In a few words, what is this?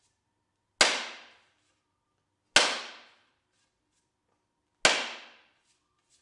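mallet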